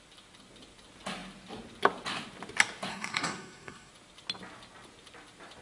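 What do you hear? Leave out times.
Wooden chess pieces set down on the board and the buttons of a mechanical chess clock pressed in blitz play.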